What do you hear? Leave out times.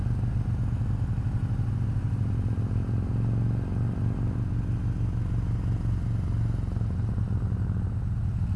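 Harley-Davidson V-twin motorcycle engine running steadily at cruising speed, heard from the rider's seat while riding.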